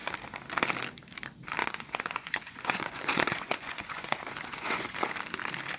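Clear plastic bag crinkled close to the microphone: a dense run of sharp crackles, with a short lull about one and a half seconds in.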